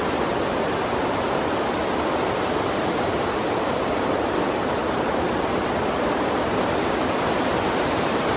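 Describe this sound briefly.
Steady, even rushing noise with no distinct events or tones.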